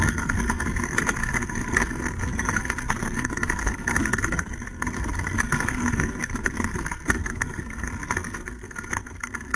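Dryland sled-dog kart rolling fast over a rough dirt trail behind a dog team: a continuous close rattle and rumble of its wheels and frame, easing off slightly past the middle.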